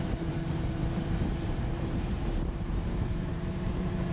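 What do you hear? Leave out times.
Four-stroke outboard motor running at speed, pushing a skiff on plane. Its engine note climbs slowly.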